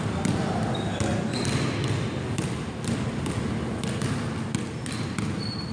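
Basketball dribbled on a hardwood gym floor: a steady run of bounces, about three a second.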